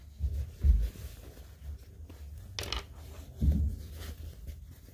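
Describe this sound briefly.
Toy tent's cloth rustling and crumpling as it is handled, with several dull thumps and a few sharp clicks along the way.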